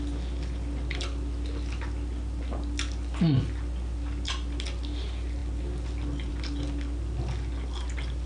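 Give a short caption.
Close mouth sounds of a man eating sweet corn on the cob: scattered bites, chewing and wet lip smacks, with a few louder ones spread through.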